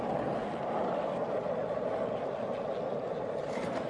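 Skateboard wheels rolling steadily across a smooth hard floor, an even rolling noise, with a few faint clicks near the end.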